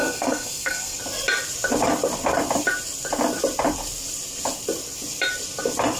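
A wooden spatula stirring onions frying in oil in a metal pressure-cooker pot: an irregular run of scrapes and light knocks against the pot, about two a second, over a faint sizzle.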